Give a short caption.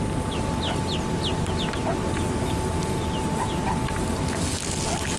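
Mallard ducklings peeping.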